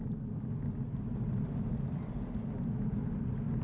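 Steady low rumble of wind buffeting the microphone and tyre noise on tarmac from a bicycle being ridden along a road.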